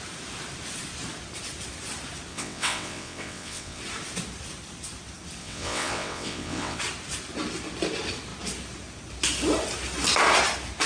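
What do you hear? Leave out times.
Rustling and crinkling of a disposable protective coverall and disposable gloves as the gloves are pulled on and worked over the sleeve cuffs, in irregular bursts with quiet spells between.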